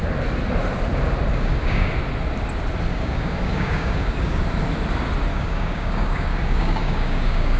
中山區晴光里, Taipei City - Walking in the alley
Walking in the alley, Environmental Noise, Site noise
Sony PCM D50+ Soundman OKM II
Taipei City, Taiwan, 27 April 2014, 10:58